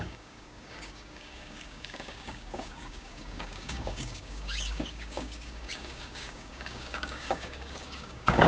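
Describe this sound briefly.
Rubber footpeg cover being twisted and worked off a metal moped footpeg clamped in a bench vise.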